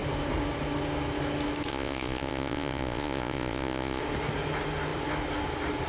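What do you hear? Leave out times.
Seibu 2000 series electric train running, heard from inside the car directly above its line breaker.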